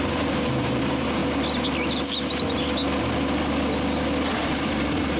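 Front-loader garbage truck's diesel engine running steadily while its hydraulic arms lift a dumpster overhead, with a brief hiss about two seconds in.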